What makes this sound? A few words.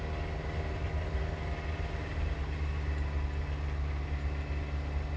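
car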